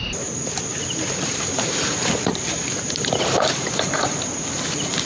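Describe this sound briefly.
A steady high insect drone.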